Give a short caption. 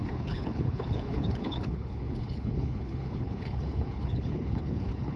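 Bulldozer's diesel engine running steadily, with continual rattling and clanking of metal and rock and short high squeaks now and then.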